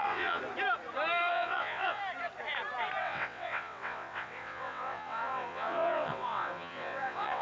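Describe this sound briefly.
Many voices shouting and calling over one another across an outdoor soccer field, with a few sharp knocks in between.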